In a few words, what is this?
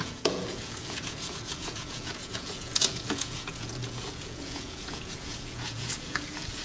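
shower spray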